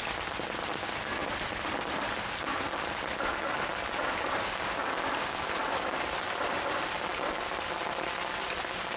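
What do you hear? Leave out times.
Steady rain falling, with a dense patter of individual drops hitting nearby surfaces.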